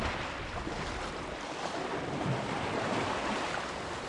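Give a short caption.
Small waves washing and splashing over breakwater boulders in surges, with wind rumbling on the microphone.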